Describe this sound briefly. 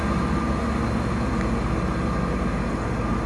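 Diesel locomotive engine running steadily inside a railway tunnel, a deep hum with a steady low tone, slowly fading as the train goes further into the tunnel.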